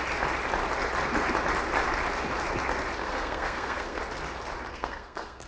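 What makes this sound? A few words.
applause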